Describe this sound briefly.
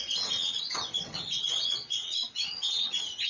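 Many caged small songbirds, canaries among them, chirping and twittering together in a busy, continuous chorus of quick high notes.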